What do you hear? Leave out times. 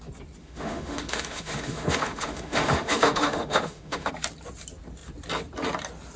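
A dog rummaging nose-first through a cardboard box and crumpled paper for kibble.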